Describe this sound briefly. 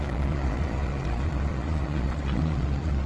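Mack LR front-load garbage truck engine running with a steady, heavy low rumble as the truck pulls away.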